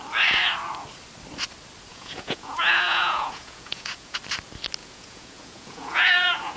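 Seal point Siamese cat meowing three times, each a drawn-out cry of about half a second, a few seconds apart, the last one wavering in pitch. A few short sharp clicks fall between the second and third cries.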